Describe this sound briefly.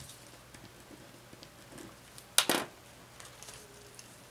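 Paper banknotes rustling and a clear plastic pouch in a cash binder crinkling as bills are handled and put away, with a few sharp clicks.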